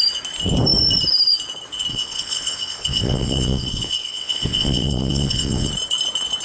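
Metal jingling of dog harness and towline hardware as a fat bike rolls along a dirt single-track trail, with three bursts of low rumble, over a steady high-pitched hum.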